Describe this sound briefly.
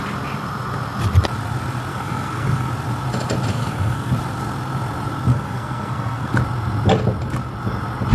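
A knife chopping a raw potato on a cutting board.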